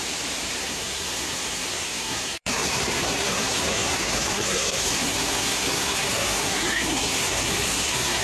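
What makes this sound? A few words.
waterfall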